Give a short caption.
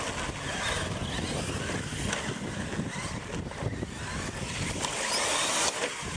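Radio-controlled monster trucks racing flat out side by side: motors whining up as they accelerate, over a steady rush of tyre and drivetrain noise.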